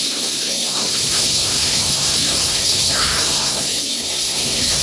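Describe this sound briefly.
Rattlesnakes rattling their tails, a steady high buzz that does not let up: the defensive warning of snakes disturbed by being handled.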